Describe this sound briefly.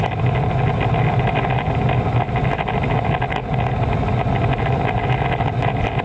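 Piper PA-18 Super Cub floatplane's piston engine and propeller droning steadily in cruise, heard from outside the cabin with air rushing past the microphone.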